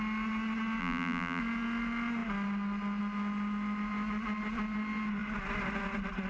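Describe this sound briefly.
Laydown enduro kart's two-stroke engine heard onboard under hard acceleration. Its pitch climbs steadily and drops sharply several times, the pattern of shifting up through the gears.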